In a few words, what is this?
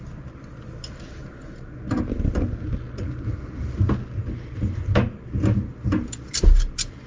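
wrench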